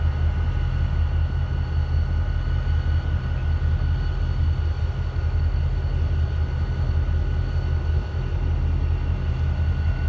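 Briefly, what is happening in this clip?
EMD diesel locomotives idling: a steady, unbroken low engine rumble with a faint constant whine above it.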